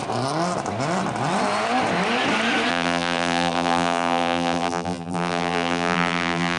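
Subaru Impreza rally car's turbocharged flat-four engine revving up and down several times, then held high for a couple of seconds, dropping once near the end and picking up again, as the car drifts in circles with its tyres squealing.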